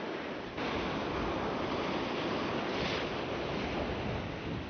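Rough surf breaking and washing over a boulder shore, with wind on the microphone. It gets louder about a second in.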